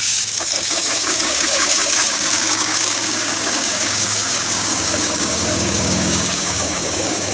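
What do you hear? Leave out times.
A garden hose on a high-pressure nozzle sprays a steady jet of water onto a plastic engine cover and the asphalt around it, washing off the soap.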